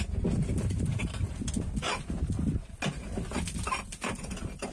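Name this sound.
pickaxe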